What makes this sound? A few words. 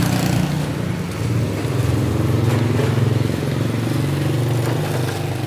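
vehicle engine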